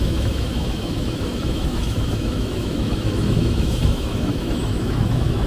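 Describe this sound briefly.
Miniature railway train running along the track: a steady rumble of wheels on rail.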